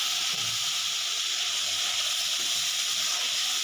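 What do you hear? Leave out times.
Onion paste and turmeric frying in hot oil in a black iron kadai, a loud steady sizzle.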